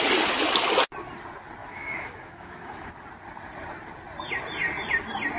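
Floodwater sloshing and splashing as a person wades through it, cutting off abruptly after about a second and a half. Then comes quieter outdoor ambience, in which a bird gives a quick run of five falling chirps near the end.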